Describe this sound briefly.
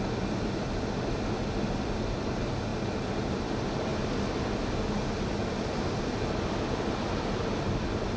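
Steady vehicle road and engine noise with a low rumble.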